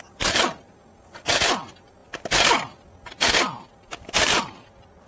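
Impact wrench with a 21 mm socket on the wheel's lug nuts: six short bursts about a second apart, each trailing off as the trigger is released, breaking the nuts loose.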